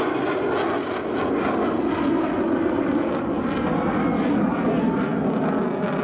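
F/A-18 Hornet's twin jet engines in afterburner, heard as steady, loud jet noise as the jet flies away after a low pass.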